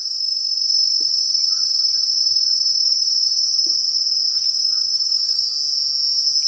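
Loud, steady, high-pitched drone of insects in tropical riverside forest, with a few faint ticks over it.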